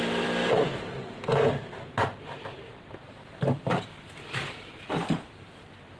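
Small 12-volt DC cooling fan running with a steady hum, cut off suddenly about half a second in as it is disconnected. Then a string of knocks and clicks as the fan and its leads are handled and lifted off the wooden desk.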